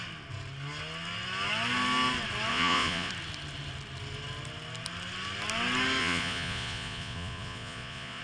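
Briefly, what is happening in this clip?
Snowmobile engine running under way, its pitch rising and falling with the throttle.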